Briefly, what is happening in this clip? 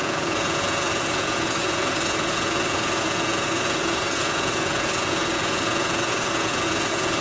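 Film projector running: a steady mechanical whirr with a constant hum that does not change.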